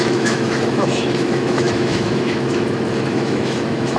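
Steady hum of several low tones held together, with a few faint taps and rustles over it.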